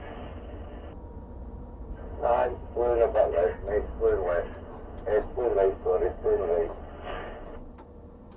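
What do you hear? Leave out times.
A man's voice over a two-way radio, narrow and tinny, in four bursts that each start and stop abruptly: a banksman talking the tower crane operator through a lift. A steady low hum runs underneath.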